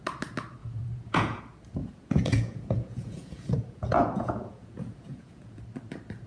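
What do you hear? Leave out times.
A plastic measuring cup scooping and scraping cornstarch out of its container: irregular scrapes and knocks.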